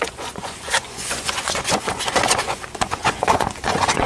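Irregular clicks, taps and rubbing as gloved hands handle the plastic air intake and wiring harness under a car's hood, growing busier in the second half.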